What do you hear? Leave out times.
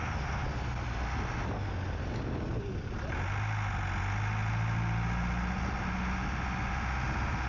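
A vehicle engine running while driving, its pitch rising and falling as the speed changes, over a steady rushing noise.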